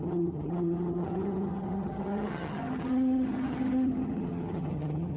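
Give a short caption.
Onboard sound of a National Hotrod race car's engine at racing speed.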